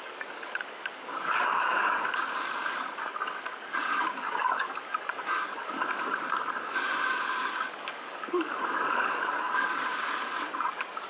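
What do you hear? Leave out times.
Scuba diver breathing through a regulator underwater.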